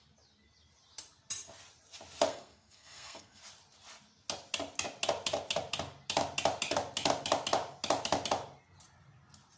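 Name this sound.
whisk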